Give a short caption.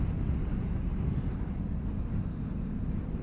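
Motorcycle on the move at a steady pace: a steady low engine and road rumble with wind rushing over the microphone.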